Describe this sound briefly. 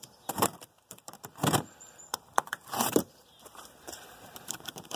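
Cardboard shipping boxes being handled and slit open with a utility knife: irregular scrapes, rustles and taps.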